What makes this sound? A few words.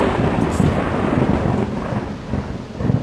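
thunder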